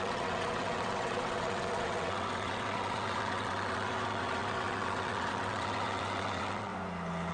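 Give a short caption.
Mitsubishi 6D16 inline-six diesel boat engine running loudly under way.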